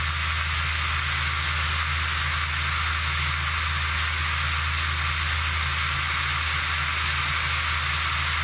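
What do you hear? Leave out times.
Pipistrel Virus ultralight aircraft in level cruise: the steady drone of its engine and propeller, under a constant rush of airflow over an outside-mounted microphone.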